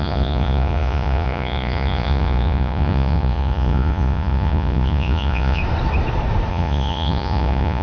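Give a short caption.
Go-kart at racing speed.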